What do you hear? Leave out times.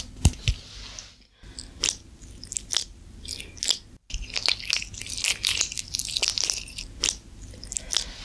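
Close-miked ASMR treatment sounds: hands working cotton and medicine right at the microphone, with irregular sharp clicks and short crackly rubbing bursts.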